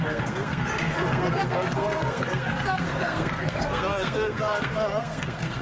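Several voices calling and laughing over one another, with no clear words; laughter near the end.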